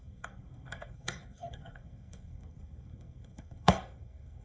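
Light, scattered clicks and scrapes of a metal pick prying at the plastic case of a small solar trickle-charger panel, with one sharp snap about four seconds in.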